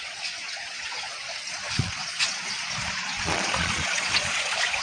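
Water running and trickling along a narrow concrete channel: a steady rushing hiss, with a few dull low thumps about two seconds in and again near four seconds.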